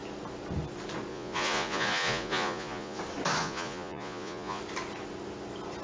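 Handling noise from a chewed-through headphone cord being picked up and moved about close to the microphone: a few scattered knocks and short rustling scrapes. The loudest is a sharp knock about three seconds in.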